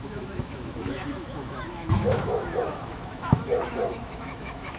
People playing basketball and chatting, fountain in the background.
Zoom H2n, 2CH, held in hand.